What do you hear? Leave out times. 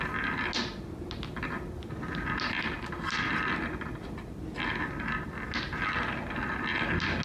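Wooden balls rolling and clacking around the circular tracks of a three-tier wooden cat tower toy as a kitten bats at them, in repeated short bursts with sharp clicks.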